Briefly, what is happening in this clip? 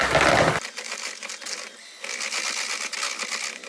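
Handheld electric mixer running, its beaters whipping a thick cream cheese, sweetened condensed milk and lemon juice pie filling in a bowl, with a steady motor whine and frequent small knocks of the beaters.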